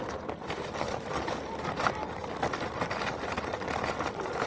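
Pedal go-kart rolling over rough concrete: its hard plastic wheels and frame give a dense, steady rattle of rapid irregular clicks.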